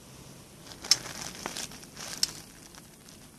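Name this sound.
plastic sheet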